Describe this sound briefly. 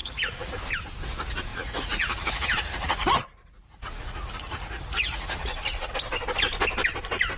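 Red KONG rubber squeaky ball squeaking again and again as a dog chews it.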